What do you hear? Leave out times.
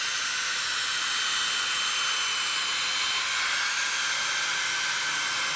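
Small corded power tool spinning a wire brush wheel against a rusty steel truck bed rail, scouring off the rust. It makes a steady high whine whose pitch wavers slightly as the wheel is pressed and moved along the metal.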